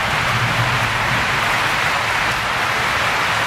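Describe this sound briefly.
Steady rainstorm rain hissing down.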